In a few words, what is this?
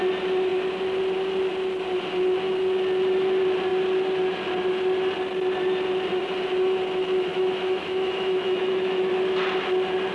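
drone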